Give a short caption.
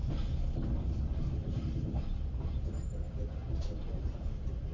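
Passenger train coach rolling out of a station, heard from inside the carriage: a steady low rumble with irregular clicks and knocks from the wheels on the track.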